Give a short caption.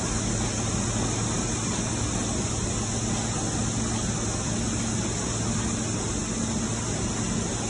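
Gasket strip-cutting machine running with its belt feed on.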